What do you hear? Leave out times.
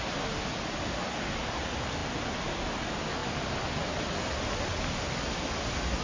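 A steady, even rushing noise with no clear pattern.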